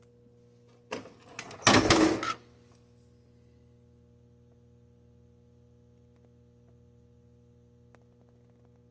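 A faint steady electrical hum, broken by a short noisy burst lasting about a second and a half, loudest about one and a half seconds in.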